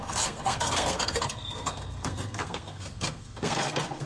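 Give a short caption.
Thin stainless steel strapping band being handled and bent around a pole, giving irregular metallic clicks, rattles and scrapes.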